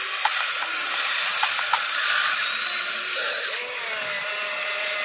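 Electric motors and plastic gearboxes of a toy RC excavator whirring and grinding as it digs and lifts a bucket of dirt, with a few clicks of stones early on. A steady whine runs through the second half and cuts off suddenly near the end.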